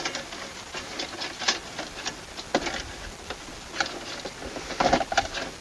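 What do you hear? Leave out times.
Plastic clicking, scraping and rustling as a car radio and its wiring harness are handled and pushed into the dash opening.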